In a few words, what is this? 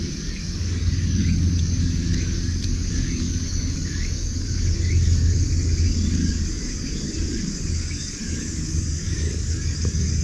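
cat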